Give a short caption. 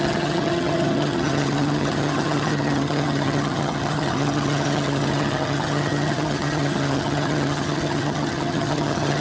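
John Deere 650K LGP crawler dozer's diesel engine running steadily under load while the blade pushes dirt.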